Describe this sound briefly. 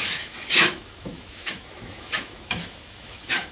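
Metal drywall knife scraping across wet joint compound on drywall in about ten short strokes, some quick and some drawn out, feathering the mud smooth over a taped patch.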